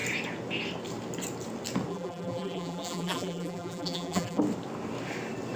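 Wet eating sounds: seafood-boil food being handled, dipped in sauce and chewed, with scattered small clicks and squishes and one louder sharp click about four seconds in.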